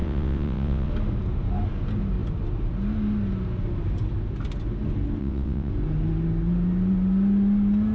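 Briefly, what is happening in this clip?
Lotus Exige 350 Sport's supercharged 3.5-litre V6 heard from inside the cabin, accelerating through the gears on track: the engine note climbs and drops sharply at each upshift.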